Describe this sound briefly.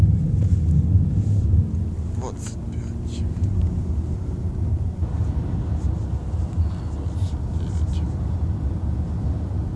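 Steady low road and engine rumble inside a moving car's cabin.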